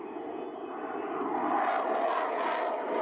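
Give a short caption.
Fighter jet flying past overhead.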